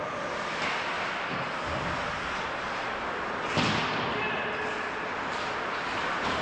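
Ice hockey game play in an indoor rink: skates scraping and sticks on the ice, with a sharp hit about three and a half seconds in that echoes in the arena.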